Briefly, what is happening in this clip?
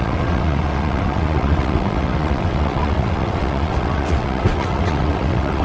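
Steady low rumble and hiss inside a Boeing 777-300ER's passenger cabin before departure.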